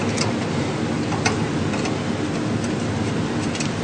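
A few light, irregular clicks and taps as small brass parts and a flux brush are handled against a model locomotive, over a faint steady room hum.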